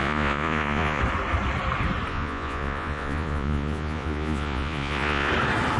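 Wind rushing over a phone microphone on a moving bicycle, with a low uneven rumble; the rush swells twice, about half a second in and again near the end.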